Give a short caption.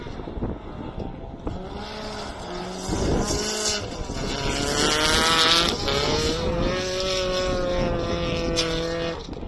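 Race car engines revving hard on a dirt rally sprint track, their pitch climbing and dropping again and again through the gears.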